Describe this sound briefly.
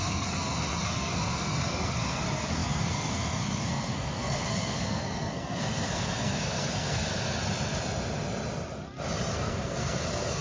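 Hot air balloon's propane burner firing, a loud steady roar.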